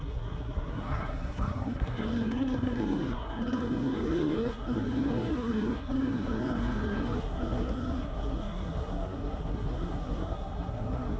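Dirt-bike-style motorcycle engine pulling in a run of about five short bursts, each about a second long with brief breaks between them, then dropping back under a steady rush of wind and road noise on the helmet microphone.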